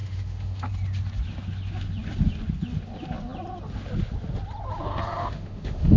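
A flock of hens clucking as they feed on comfrey leaves, with two short pitched calls about halfway through and scattered light pecking taps. A few low thumps near the end are the loudest sounds.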